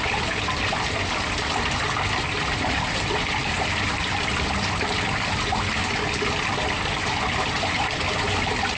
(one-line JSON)
{"title": "Shirokanedai, Minato-ku, Tōkyō-to, Japonia - Rain Drain", "date": "2015-02-15 14:50:00", "description": "Rainwater hitting the drain after an all night's rain.", "latitude": "35.64", "longitude": "139.73", "altitude": "30", "timezone": "Asia/Tokyo"}